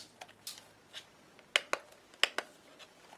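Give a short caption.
Scattered plastic clicks and knocks from a toy RC quadcopter transmitter and its spring-loaded phone holder being handled.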